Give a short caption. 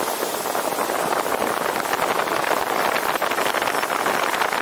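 Wind rushing over the microphone of a roof-mounted action camera on a moving car.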